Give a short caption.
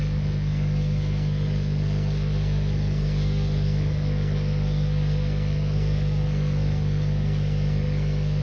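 A steady low hum made of several held tones under a faint hiss, with no change in pitch or level.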